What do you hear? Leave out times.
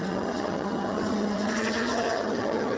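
World Rally Championship car's engine running hard at high revs on a gravel stage, its note climbing steadily in pitch, over a rushing haze of noise.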